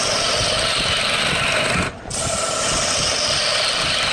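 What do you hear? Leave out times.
Wood lathe with a hand-held gouge cutting into a spinning wooden blank: a continuous rough shearing hiss of the cut.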